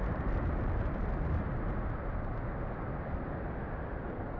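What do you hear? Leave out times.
Steady, loud wind rush and road rumble on a helmet-mounted camera as a motorcycle rolls along, with no clear engine note.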